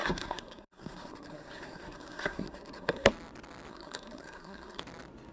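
Foil lid of a Kinder Joy egg crinkling, with plastic clicks as it is handled and peeled off. The sound comes as a string of separate ticks and crackles, the sharpest about two and a half seconds in.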